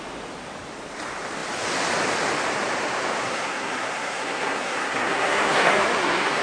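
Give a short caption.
Sea surf breaking on a sandy beach.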